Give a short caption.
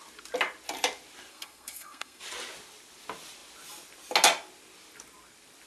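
Small stainless steel food bowls clinking and knocking as they are set down one at a time into the holes of a wooden feeding board.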